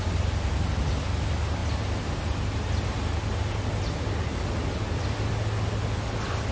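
Steady low rumble of wind on the microphone over outdoor hiss, with a few faint, short, high bird notes spaced about a second apart in the middle.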